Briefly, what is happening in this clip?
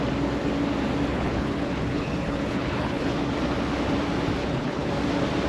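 Wooden motorboat's inboard engine running at steady cruising speed, a constant hum, with water rushing along the hull and wind on the microphone.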